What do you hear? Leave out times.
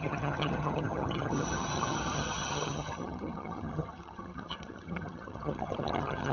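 Scuba diver breathing through a regulator underwater: a short hiss of each inhale.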